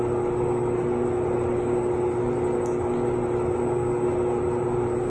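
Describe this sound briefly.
A steady motor hum with a constant low tone and an even hiss, unchanging throughout.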